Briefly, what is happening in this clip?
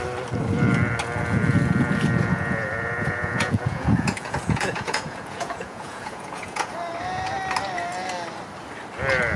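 A toddler's long, wavering vocal sounds.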